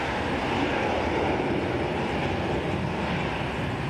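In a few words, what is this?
jet airliner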